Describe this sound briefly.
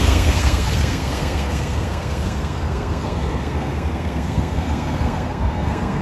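Heavy semi-trucks and road traffic passing: a diesel rumble with rattling trailers.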